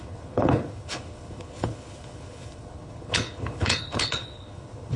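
A heavy knock about half a second in, a light tap, then a quick run of sharp metallic clinks and taps around three to four seconds in, one ringing briefly: a small cast-iron hand press and tools being worked on a wooden bench.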